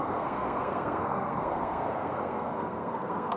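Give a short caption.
Electric locomotive with a train of empty lignite hopper wagons approaching and passing underneath. A steady electric hum grows louder as it nears, over a rushing noise that swells and fades several times.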